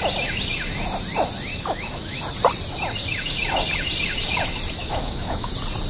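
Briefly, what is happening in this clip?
Wetland night chorus.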